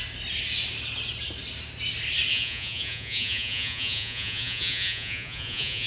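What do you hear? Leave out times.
A dense chorus of many small caged birds chirping and twittering together without pause, over a faint steady low hum.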